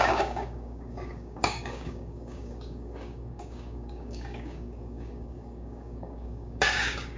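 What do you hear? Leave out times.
Metal chopsticks knocking and scraping against a stainless-steel ramyeon pot and its lid.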